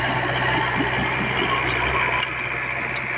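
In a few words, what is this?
bulldozer engine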